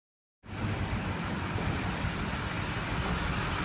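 An engine running steadily with a low rumble, starting out of silence about half a second in.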